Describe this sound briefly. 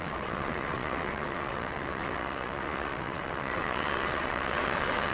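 Steady vehicle running noise.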